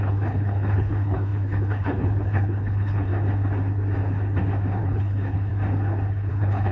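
Asko front-loading washing machine running its wash program: a steady low hum under irregular swishing with scattered faint knocks.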